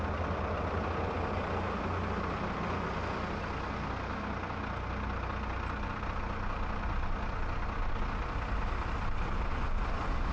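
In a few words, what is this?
bus engine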